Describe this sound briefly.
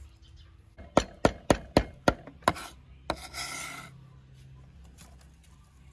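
Cleaver chopping garlic on a thick wooden chopping block.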